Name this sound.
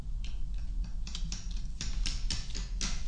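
poker chips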